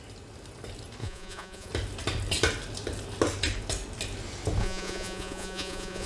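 A utensil stirring thick flour batter in a metal mixing bowl, with irregular scrapes and clinks against the bowl, over a steady low hum.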